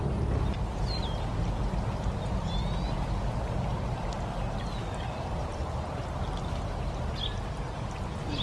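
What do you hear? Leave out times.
Water splashing and trickling steadily in a tiered pineapple-topped garden fountain.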